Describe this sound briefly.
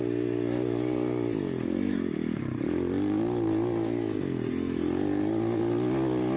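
Apollo RFZ pit bike's 150cc swapped single-cylinder engine working under load on a trail climb.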